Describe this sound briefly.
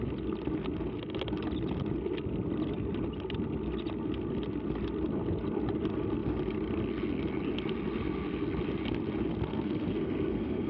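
Steady rushing wind noise on a bike-mounted action camera as a mountain bike rolls over a rough dirt trail, with many small knocks and rattles from the bumps coming through the mount.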